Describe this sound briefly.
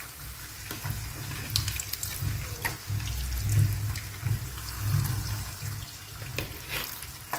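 Chicken pieces sizzling in shallow hot oil in a nonstick wok, a steady hiss with scattered crackles and pops. The sizzle starts suddenly as the first piece is laid in the oil.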